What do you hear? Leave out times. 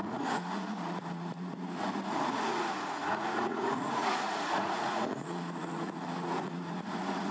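Off-road 4x4 engine revving up and down again and again, its pitch climbing and dropping several times with steadier held stretches in between. A thin high whine comes in during the held stretches.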